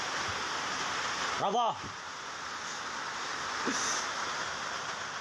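Steady rushing of floodwater recorded on a phone, with a person's voice calling out briefly about two seconds in.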